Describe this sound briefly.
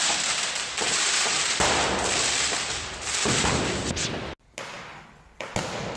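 Fireworks going off inside a tunnel.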